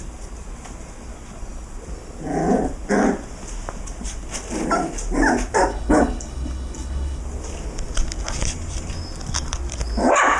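Puppies barking and yipping at play: a string of about six short barks, a few sharp clicks, then one louder bark near the end.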